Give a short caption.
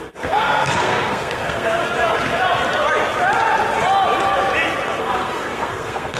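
Players' shouts and calls echoing in a large indoor sports hall.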